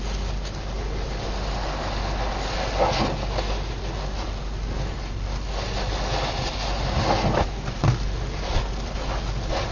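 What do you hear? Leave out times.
Large foam car sponge soaked in Dettol suds being squeezed and kneaded by rubber-gloved hands.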